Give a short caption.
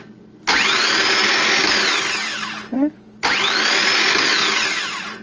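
Rebuilt starter motor from an 8.1 L Vortec, with a new solenoid, bench-tested off a portable jump pack.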